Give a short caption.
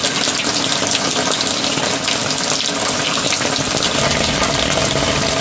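Pork fat sizzling steadily with a fine crackle as it fries down into lard.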